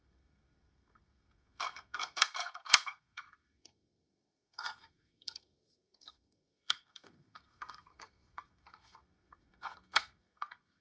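Small sharp clicks and taps of a 1/24 diecast model car, a Norev Fiat Doblò Malibu, being handled, with its little hinged doors opened and shut. A quick flurry of clicks comes about two seconds in, then scattered single clicks follow.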